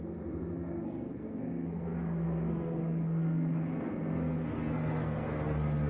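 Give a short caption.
Airplane flying low overhead.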